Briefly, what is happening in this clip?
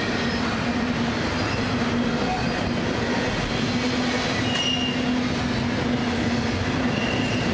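Double-stack intermodal well cars rolling past on steel rails: a steady rumble and clatter of wheels and trucks, with short high wheel squeals now and then.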